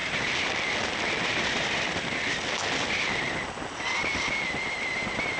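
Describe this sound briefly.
A car rolling slowly, heard from inside its cabin.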